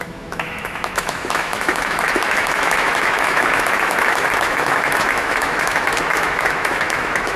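Audience applauding, starting about half a second in, with many hands clapping at once, then thinning out near the end.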